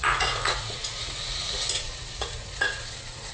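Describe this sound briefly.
Chopped beans, carrots, onions and mint sizzling in a stainless steel pot while a steel ladle stirs them, scraping and clicking against the pot several times. A steady low hum runs underneath.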